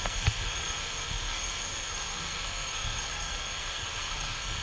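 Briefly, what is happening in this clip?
Steady drone of a cruise boat's engines with a thin high whine, over the rush of the bow wave breaking along the hull and an uneven low rumble.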